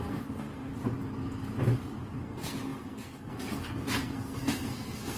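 Steady low hum of kitchen background noise, with a low knock about one and a half seconds in and a few short rustles and knocks after it as someone gets up from the table and walks off.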